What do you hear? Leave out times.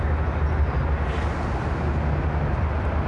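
Heavy diesel truck engine idling steadily, a constant low rumble.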